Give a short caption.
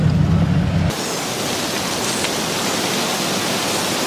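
Outdoor forest sound.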